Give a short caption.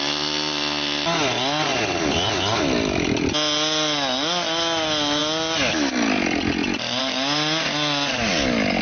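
Chainsaw cutting into a log during carving, the engine pitch rising and falling over and over as the chain bites into the wood and is eased off.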